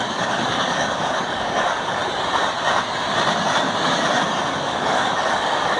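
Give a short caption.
Red Indian Railways passenger coaches passing at speed: a steady, loud noise of wheels running on rail.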